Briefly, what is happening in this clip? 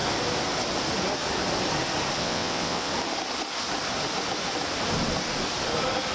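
Steady rush and splash of pool water churned by a swimmer's front crawl arm strokes and kicks.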